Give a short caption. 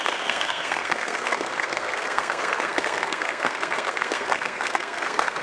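Crowd applauding steadily, many hands clapping.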